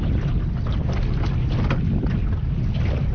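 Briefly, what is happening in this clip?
Outboard motor of a small aluminium boat running steadily at trolling speed, a constant low hum, with wind buffeting the microphone.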